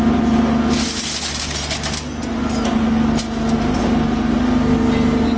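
Shear baler running under hydraulic power with a steady hum as its shear head presses down on a charge of scrap rebar, with a burst of high hissing about half a second in and a few sharp metallic knocks from the bars.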